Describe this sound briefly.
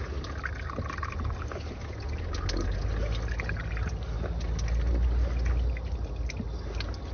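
Water running from an outdoor spring tap, trickling through cupped hands and splashing onto a stone basin, with many small drips and splashes.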